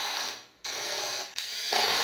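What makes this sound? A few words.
cordless drill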